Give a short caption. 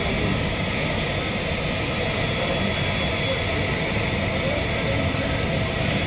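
Steady jet-turbine rush with a faint, constant high whine.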